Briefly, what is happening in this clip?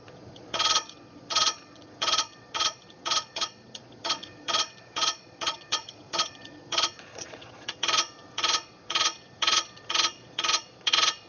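Hammer blows on a metal punch against a flathead Briggs & Stratton engine's cylinder block, staking notches around a loose valve seat so that it stays in.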